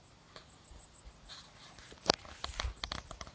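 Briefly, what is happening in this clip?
Footsteps on a dry dirt path and rice stalks brushing against the walker: scattered soft clicks and rustles over a low rumble.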